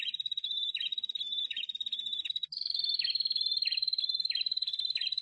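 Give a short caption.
Prenjak (prinia) calling a long, high, thin trill, the 'ngetir' call.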